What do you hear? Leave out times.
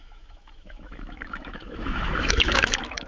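A scuba diver breathing through a regulator underwater.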